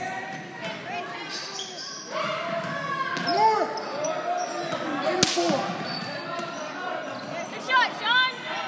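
Sneakers squeaking on a hardwood gym floor as players run and cut, with a basketball bouncing and one sharp knock about five seconds in.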